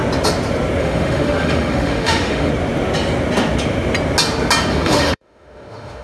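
Samosas deep-frying in hot oil in a steel wok: a steady sizzle, with sharp clinks of a metal slotted spoon against the pan. The sound cuts off suddenly near the end and fades back in quieter.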